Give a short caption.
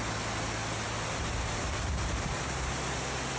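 Small waterfall and cascading spring-fed creek rushing steadily.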